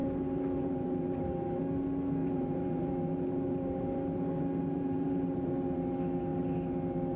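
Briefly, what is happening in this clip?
Cat 906M compact wheel loader's diesel engine running steadily.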